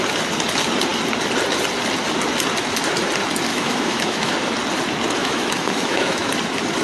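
Steady rain falling on wet leaves and foliage, a constant hiss with scattered sharper drop hits.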